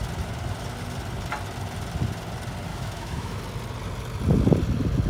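Diesel engines of a dump truck and an excavator running with a steady low rumble, growing louder and rougher about four seconds in.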